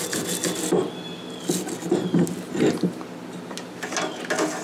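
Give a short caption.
A small hand brush scrubbing a scooter carburetor body: runs of quick, scratchy back-and-forth strokes.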